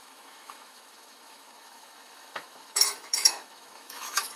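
A spoon scraping and clinking against a saucepan as queso dip is scooped in and stirred into shrimp and broccoli, in a few short strokes about three seconds in and again near the end. Before that, only a faint sizzle from the pan.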